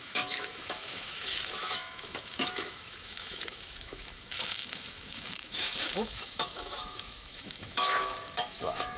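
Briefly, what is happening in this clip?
Food sizzling in a frying pan while it is stirred, with a utensil repeatedly scraping and knocking against the pan.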